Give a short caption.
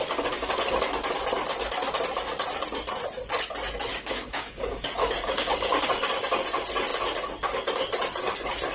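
Wire whisk clicking and scraping rapidly against a small bowl, mixing ground achi thickener with water.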